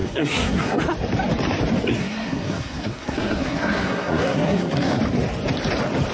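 Plastic ice-fishing sled being towed over crusted snow and ice, scraping and rattling along, with footsteps crunching in the snow and wind buffeting the microphone.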